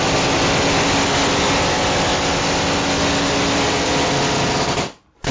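Electric six-barrel paintball Gatling gun, fed by a small scuba tank, firing a continuous burst at about 3,600 rounds a minute, so fast that the shots run together into one sound. It is loud enough to overload the microphone. The burst stops about four and a half seconds in, a brief burst follows, then it fires again near the end.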